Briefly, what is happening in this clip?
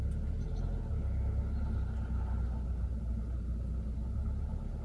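Steady low outdoor rumble with a car going past.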